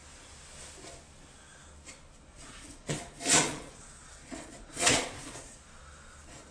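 Drain inspection camera being pushed along a drain on its rod, rubbing and knocking against the pipe over a steady hiss. Twice, about three and four and a half seconds in, a short knock is followed by a louder scraping knock.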